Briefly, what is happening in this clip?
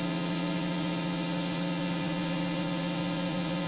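Steady electrical mains hum in the audio feed: a constant low buzz made of several fixed tones, with a faint hiss above it and nothing else.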